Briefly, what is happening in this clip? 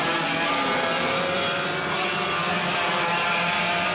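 Several racing karts' 100cc Vortex VLR two-stroke engines revving as they pass, overlapping, their pitch rising and falling as the drivers accelerate and lift.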